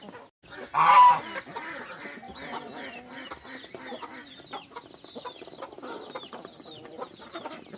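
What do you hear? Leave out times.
Flock of chickens clucking and calling as they feed, with many short high calls.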